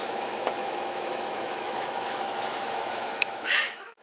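A few faint clicks and a short scrape of metal parts handled on a Volkswagen Type 4 engine block as a cylinder barrel is pushed the last bit home onto its piston, over a steady low hum.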